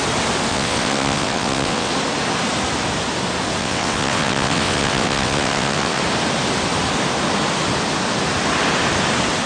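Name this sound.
ocean surf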